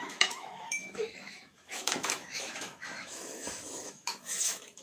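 Ramen noodles being slurped, with a few sharp clicks of chopsticks and utensils against the bowl and dishes.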